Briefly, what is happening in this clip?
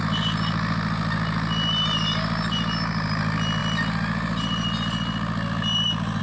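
Crawler tractor engine running steadily as it pulls a disc harrow across a field, fading gradually as it moves away.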